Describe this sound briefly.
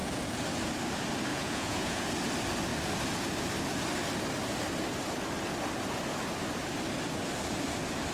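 Sea surf breaking over a rocky shore: a continuous rushing roar that holds at one level, with no single wave crash standing out.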